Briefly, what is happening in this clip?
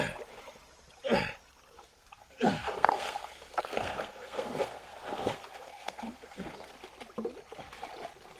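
Splashing as a person wades and works with his hands in a shallow, flowing stream: irregular splashes over the steady rush of the water.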